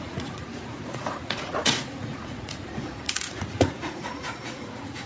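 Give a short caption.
DongCheng cordless drill-driver driving screws into a metal drawer lock plate in several short bursts, its motor whine rising and falling in pitch as each screw runs in. Small clicks and knocks come between the bursts.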